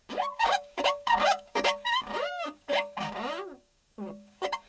Glass /window cleaning
Foley of a dry window/glass door being cleaned, made with a finger rubbing the surface.
Mic: Schoeps C-MIT 5
cleaning, close, glass, window